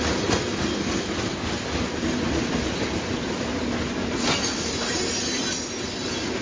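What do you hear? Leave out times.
CSX freight train of open-top gondola cars rolling steadily past: steel wheels running on the rails with a sustained squeal, flaring into brief louder screeches a few times.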